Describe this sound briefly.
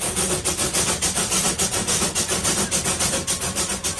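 Small steam tank locomotive under way, heard close from the coach coupled behind it: a fast, even beat over the rumble of wheels running on the rails.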